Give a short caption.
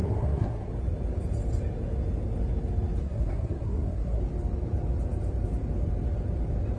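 Steady rumble of an ICE high-speed train running at speed, heard from inside the carriage.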